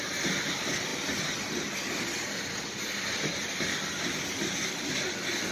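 Loaded coal hopper cars of a freight train rolling past: steady noise of steel wheels running on the rails.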